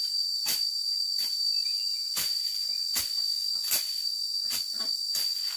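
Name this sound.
insect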